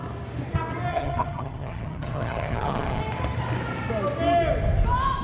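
Live basketball play on a hardwood gym court: a basketball bouncing, with short knocks from the ball and players' feet, over scattered shouts and chatter from players and spectators.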